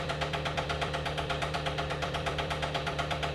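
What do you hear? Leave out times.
Vacuum pump of a neon-tube processing manifold running steadily: a rapid, even mechanical pulsing over a low hum.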